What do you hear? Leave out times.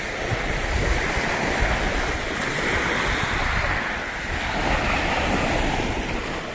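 Sea waves surging and washing onto a beach in several rising and falling swells, with wind buffeting the microphone.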